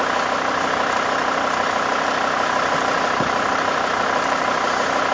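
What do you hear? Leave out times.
A vehicle engine idling steadily.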